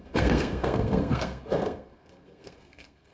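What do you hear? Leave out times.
Granular bonsai substrate being worked into a pot around a tree's roots.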